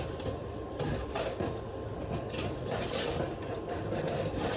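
Cardboard packaging being handled: rustles with scattered light taps and scrapes as small product boxes are dug out of a shipping box.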